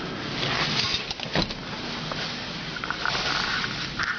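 Rustling and knocking from someone moving about inside a small plane's cabin while handling the camera, with one sharp knock about one and a half seconds in and a few lighter clicks near the end.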